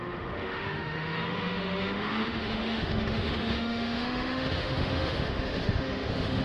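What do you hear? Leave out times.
Snowmobile engine accelerating away from low speed.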